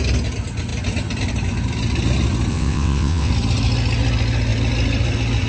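Engines of muscle cars driving slowly past one after another, a steady deep rumble at low speed.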